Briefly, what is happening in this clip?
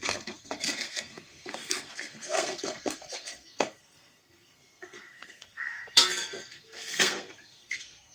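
Kittens playing on a concrete floor, knocking a plastic bowl about.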